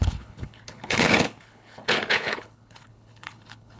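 Tarot cards being handled and shuffled on a table: a low thump near the start as the deck knocks the tabletop, then two brief swishes of cards sliding against each other about a second apart, and a few light clicks.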